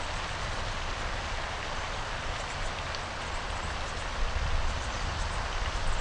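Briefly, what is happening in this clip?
Steady light rain falling on a pond and its bankside vegetation, an even hiss throughout.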